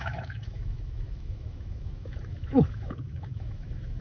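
A man's short exclamation, falling quickly in pitch, about three seconds in, over a steady low rumble.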